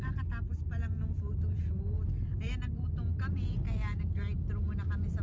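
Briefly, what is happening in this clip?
Steady low rumble inside a moving car's cabin, with several people's voices talking and calling out excitedly over it.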